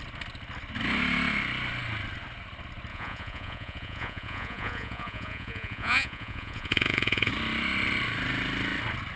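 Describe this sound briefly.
KTM dirt bike engine running under way on a trail ride, revving up and easing off as the rider works the throttle.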